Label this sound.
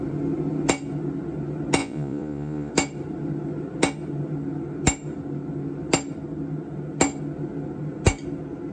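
blacksmith hammer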